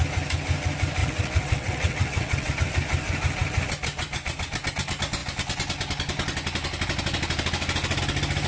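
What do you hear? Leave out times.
Band sawmill running as its blade cuts lengthwise through a black teak log.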